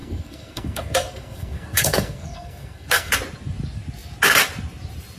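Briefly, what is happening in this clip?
Pliers clicking and knocking against the steel axle pin and wheel hub of a rusty compressor tank's wheel.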